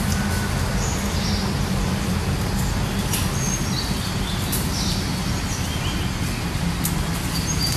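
Outdoor background noise: a steady low rumble with scattered short, high chirps and a few faint clicks.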